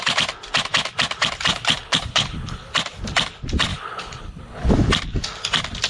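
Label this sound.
airsoft gun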